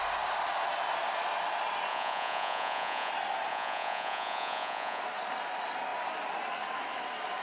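Large arena audience applauding and cheering, a dense steady roar of clapping that eases slightly toward the end.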